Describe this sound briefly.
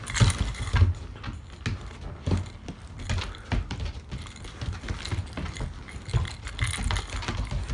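A cocker spaniel tugging and spinning with a large stuffed toy on a wooden floor: claws clicking and scrabbling, with scuffs and knocks as the dog and toy move.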